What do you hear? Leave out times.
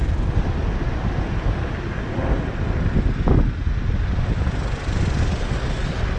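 Wind buffeting the microphone and a mountain bike's tyres rolling along a concrete path.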